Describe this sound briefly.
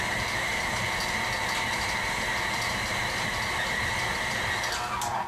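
KitchenAid Artisan stand mixer running steadily at about speed 5, its motor whining as the scraper-edged beater works cookie dough in a glass bowl.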